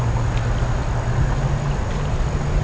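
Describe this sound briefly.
Insects trilling steadily at a high pitch, over a low, steady hum.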